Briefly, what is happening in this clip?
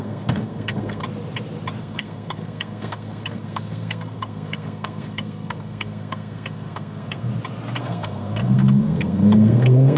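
BMW E92 M3's 4.0-litre V8 with a Fabspeed X-pipe, high-flow catalytic converters and Agency Power exhaust, heard from inside the cabin.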